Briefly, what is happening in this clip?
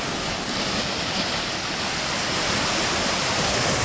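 Sea surf surging and washing against shoreline rocks, with wind buffeting the microphone.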